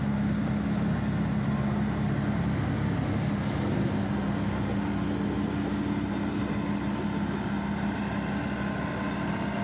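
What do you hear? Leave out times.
Diesel engine of a tracked rice combine harvester running steadily with a constant low hum while the machine drives on its crawler tracks.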